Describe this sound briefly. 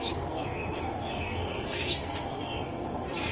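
Birds calling at dawn.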